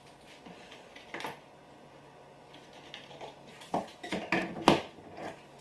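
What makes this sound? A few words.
cabinet door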